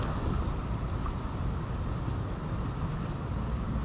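Steady rushing noise of fast-flowing creek water, with wind buffeting the microphone.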